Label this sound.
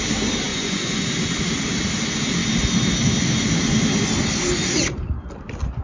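drill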